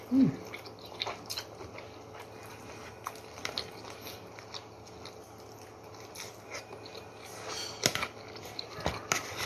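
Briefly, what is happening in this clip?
A person biting into and chewing pan-fried dumplings close to the microphone, with scattered small clicks and smacks of the mouth.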